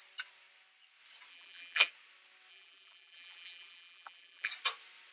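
Hand tools clinking and tapping against metal: a scattered run of sharp metallic clicks, the loudest about two seconds in and a quick cluster near the end.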